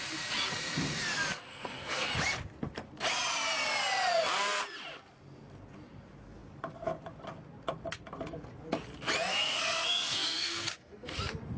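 Two Makita BHP458/BHP459 18V cordless hammer driver-drills driving long screws into a wooden beam: the motors whine in several bursts, the pitch climbing as they spin up and sagging as the screws bite and load them. A pause of scattered clicks and knocks comes before the last run.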